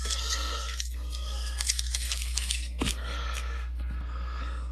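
Foil trading-card pack being torn open and its wrapper crinkled, crackling through the first three seconds or so and then fading.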